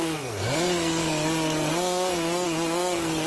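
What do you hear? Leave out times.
Stihl MS 462 two-stroke chainsaw with a 25-inch bar at full throttle, rip-cutting along the grain of a dry walnut log to make boards.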